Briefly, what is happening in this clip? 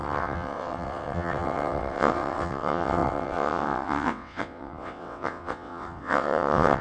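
Skateboard wheels rolling on painted concrete: a steady rumble broken by sharp clacks now and then.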